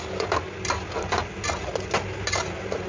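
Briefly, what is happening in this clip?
Aluminium cooking pots, lids and plates clanking and clinking as lids are lifted off and set down, metal on metal, in quick irregular strikes, some with a short ring. A steady low hum runs underneath.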